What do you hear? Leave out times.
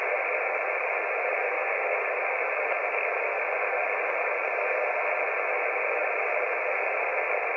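Steady static hiss from a CB radio receiver on the 11-metre band, with no clear station coming through.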